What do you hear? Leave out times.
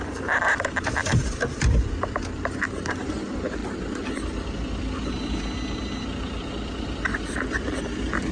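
Driver's door of a parked Audi A4 estate being unlatched and swung open: a short rattle and sharp knocks, with scattered handling clicks over a steady low hum.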